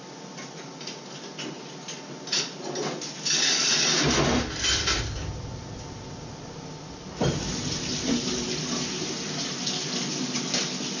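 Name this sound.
water tap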